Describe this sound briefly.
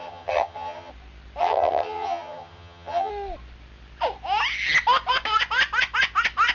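High-pitched laughter in quick repeated bursts.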